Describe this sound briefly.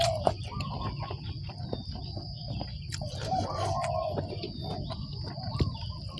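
A bird calling again and again in short cooing phrases over a steady high-pitched insect drone.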